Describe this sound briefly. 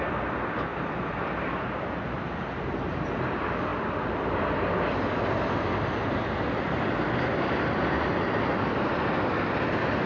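British Airways Airbus A350 jet on final approach, its Rolls-Royce Trent XWB turbofans making a steady rushing roar.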